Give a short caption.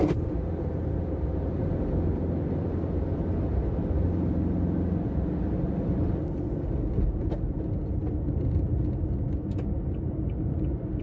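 Steady engine and road rumble of a vehicle.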